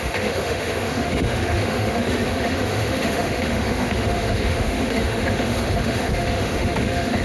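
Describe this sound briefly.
Bicycle riding along a paved road: steady tyre rumble and wind noise on the microphone, with a faint steady whine and a few small knocks.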